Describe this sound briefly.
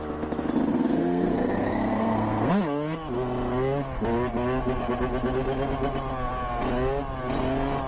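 A Yamaha YZ125 two-stroke dirt bike engine, heard from the rider's seat, revs up and drops back over and over as the bike accelerates and shifts.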